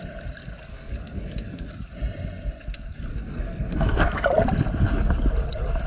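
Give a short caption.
Muffled underwater rumble of water moving against a chest-mounted action camera's housing while snorkeling.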